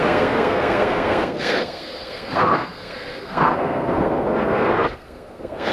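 Wind buffeting the microphone: a loud rushing roar that swells and drops in gusts, easing briefly about four and a half seconds in.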